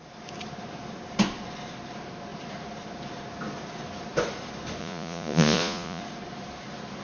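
Three sharp knocks or impacts, about a second and a half, four and five seconds in, the last two loudest, over a faint steady high hum.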